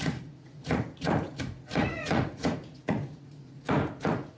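Kitchen knife chopping green peppers on a plastic cutting board: a run of sharp, irregular knocks of the blade, about two to three a second.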